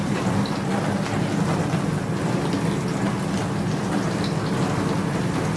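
Bosch dishwasher running mid-cycle: a steady low hum from its pump with water spraying and splashing inside the closed tub.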